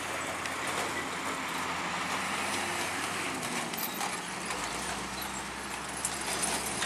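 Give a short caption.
Heavy diesel trucks driving slowly over a railway level crossing, engines running under load.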